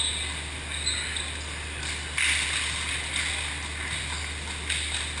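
A volleyball struck by hand once during a rally, a sharp slap about two and a half seconds in, over the steady low hum of the gym's ventilation.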